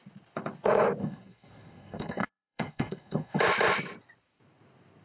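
Steel-tipped darts thudding into a bristle dartboard: a few sharp thunks, the loudest about a second in and again near four seconds, with lighter clicks of darts being handled in between.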